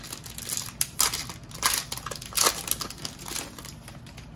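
Foil wrapper of a Panini Mosaic basketball card pack being torn open and crinkled by hand: irregular crackling and rustling that dies down near the end.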